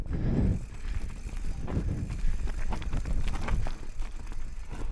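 Giant Trance mountain bike ridden down a rough enduro trail: tyres rumbling over dirt and rocks in uneven surges, with many sharp rattles and knocks from the bike.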